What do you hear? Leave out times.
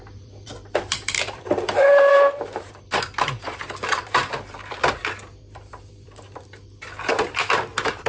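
Hands and a screwdriver working on a split air-conditioner indoor unit: scattered clicks, knocks and scrapes of plastic casing, metal frame and wiring.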